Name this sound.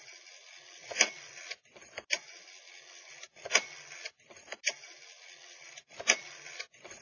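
machine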